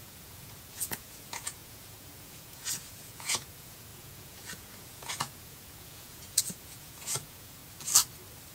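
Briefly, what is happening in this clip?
Yu-Gi-Oh! trading cards sliding against each other as they are flipped through one at a time.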